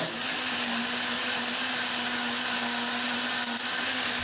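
Rhino Blender motor running at full speed, churning a jug of water with soil, snail shells, leaves and fish into a muddy slurry. It is a steady whirring hum that settles in pitch within the first half-second and starts to wind down at the very end.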